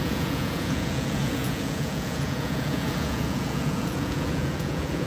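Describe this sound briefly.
Steady road and engine noise inside a moving vehicle's cab while driving along an open highway.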